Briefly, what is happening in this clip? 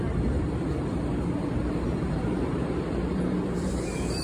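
MBTA Blue Line subway trains running through an underground station: a steady rumble of wheels on rails.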